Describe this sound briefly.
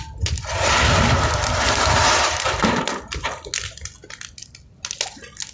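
A wood-crib test fire burning, crackling and popping irregularly.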